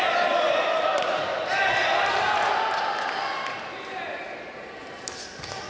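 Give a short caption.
Coaches and spectators shouting over the dull thuds of kicks and punches landing in a full-contact karate bout.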